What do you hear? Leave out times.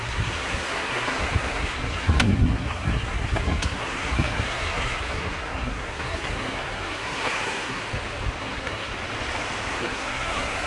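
Wind buffeting the microphone in gusts, with low rumbling surges, over a steady wash of choppy sea.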